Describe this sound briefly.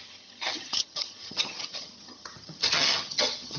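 A string of knocks and clicks.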